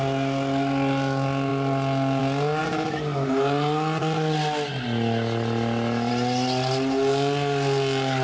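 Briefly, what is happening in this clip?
BMW E30's engine held at high revs during a burnout, its rear tyres spinning and squealing. The engine pitch dips and climbs back several times.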